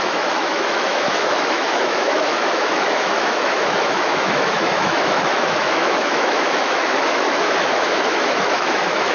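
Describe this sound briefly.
Mountain river rushing: a steady, even sound of flowing water.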